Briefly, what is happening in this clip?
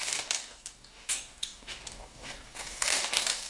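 Crinkling of a plastic snack bag being handled, with crunching of the corn potage snack being eaten.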